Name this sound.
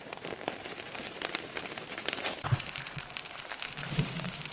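campfire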